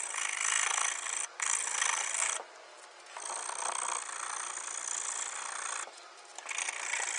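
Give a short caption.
A steel scraper blade scraping softened cosmoline off a wooden rifle stock in about seven long, rasping strokes with short pauses between them.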